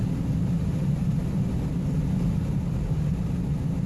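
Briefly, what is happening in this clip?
Steady low road and engine hum of a moving car, heard from inside the cabin.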